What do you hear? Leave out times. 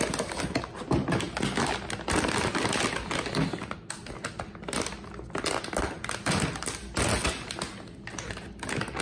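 Foil-lined plastic Pedigree Dentastix bag crinkling and crackling as hands work it open, with a couple of short pauses.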